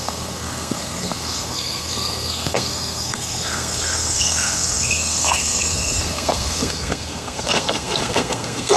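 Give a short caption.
Electric motor of a tractor seat transfer lift whining steadily as it lowers the seated rider, its pitch sinking slightly.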